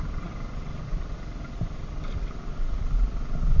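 Uneven low wind rumble on the microphone aboard a small outrigger boat at sea, with a faint steady hiss and a few light knocks.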